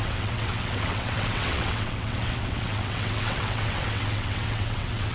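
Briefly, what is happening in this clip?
Boat engine running at a steady cruising drone while the hull pushes through the sea, with the bow wave rushing and splashing alongside and wind buffeting the microphone.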